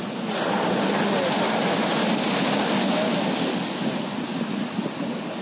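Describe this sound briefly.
Sea surf on a beach.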